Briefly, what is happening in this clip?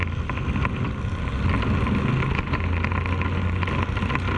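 Bandolero race car's engine running steadily at racing speed, heard from an onboard camera, its pitch easing and rising through the corners, with wind on the microphone.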